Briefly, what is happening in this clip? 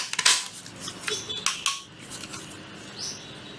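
Sharp plastic clicks and knocks from handling a Hitachi 18V cordless work light, with its head being moved and its switch being pressed.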